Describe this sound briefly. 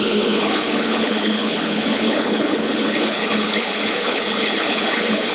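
Carolina horizontal band saw running and cutting through square metal tubing clamped in a V-block.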